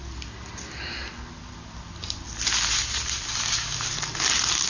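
Clear plastic zip-lock bag crinkling and rustling as dry ground breadcrumbs are squeezed and shaken out of it into a bowl. It starts a couple of seconds in and gets louder near the end.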